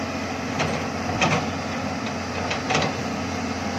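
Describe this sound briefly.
Doosan crawler excavator's diesel engine running steadily while its log grapple gathers cut logs and branches, with several sharp knocks and clatters of wood scattered through.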